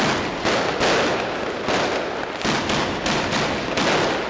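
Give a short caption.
Fireworks going off in a dense, unbroken barrage at close range: rapid launches and bangs one on top of another, with crackle between them.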